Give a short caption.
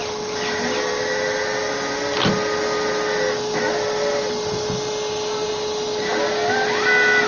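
Electric hydraulic pump of a LESU ET35 RC excavator running with a steady whine.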